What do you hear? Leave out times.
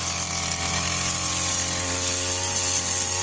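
Backpack brush cutter engine running at high speed. Its pitch keeps dipping and recovering as the cutting head works through grass.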